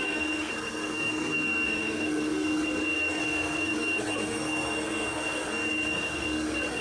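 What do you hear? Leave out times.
Dyson DC01 upright vacuum cleaner running steadily with a high motor whine while pushed over plush carpet. Late on there are two sharp knocks, with the whine briefly rising in pitch between them.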